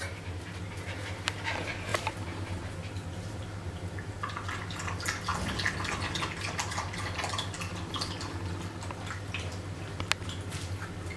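Jack Russell terrier puppies and an adult terrier scuffling and playing on a tiled floor: a busy, irregular patter of claws clicking and scrabbling on the tiles, over a steady low hum.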